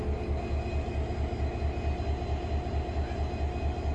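Diesel locomotive's engine running close by with a steady, low, pulsing rumble as the locomotive gets under way with a single coach.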